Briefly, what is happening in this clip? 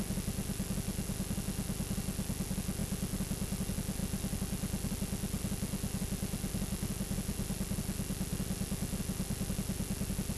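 Playback noise from a blank stretch of videotape: a steady low buzz with hiss and a faint, steady high-pitched whine.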